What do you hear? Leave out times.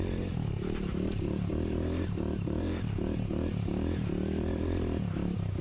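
Dirt bike engine running as it is ridden over a muddy track.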